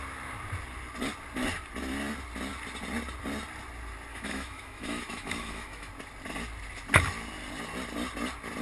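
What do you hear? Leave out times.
Enduro motorcycle engine heard close up from a helmet camera, revving up and down over and over as the bike is ridden over rough trail, with wind rush and rattles and knocks from the bike. Late on there is one loud, sharp knock.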